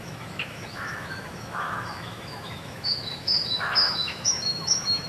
Tyneham, UK - Jackdaws, Rooks and Crows
Walking down to Warbarrow bay, with the sounds of the valley and the sea waves breaking in the background. Sony M10.
Wareham, UK, December 2016